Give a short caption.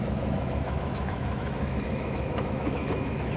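Ford Thunderbird's original 312 Y-block V8 idling steadily.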